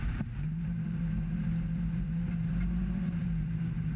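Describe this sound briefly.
Sports-racing car's engine running hard at racing speed.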